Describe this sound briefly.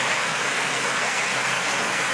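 Small river running steadily over a riffle: a continuous, even rush of flowing water.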